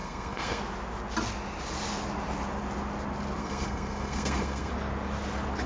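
Excavator cab door latch clicking twice as the door is unlatched, with a knock about a second in, over a steady low hum.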